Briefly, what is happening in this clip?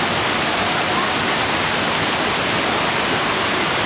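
Loud, steady rush of fast water tumbling over boulders in a rocky stream's whitewater.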